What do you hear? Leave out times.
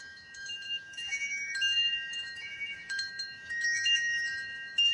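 Tinkling chimes: many clear, high metal notes ringing and overlapping, with a few sharper clinks among them.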